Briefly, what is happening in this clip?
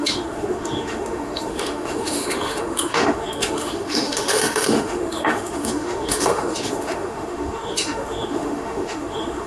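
A person eating chicken curry with their fingers: chewing and lip smacks, with scattered sharp clicks and taps of fingers against a steel plate.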